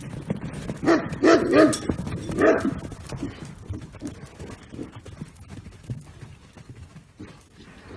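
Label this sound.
dog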